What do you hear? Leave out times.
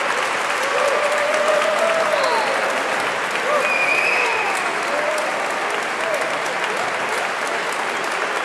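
Large audience applauding steadily, with a few voices calling out over the clapping.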